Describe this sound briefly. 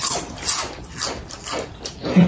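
Potato chips being bitten and chewed.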